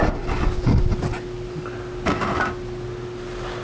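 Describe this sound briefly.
Camera handling noise as the camera is picked up and repositioned: a string of knocks, taps and scuffs.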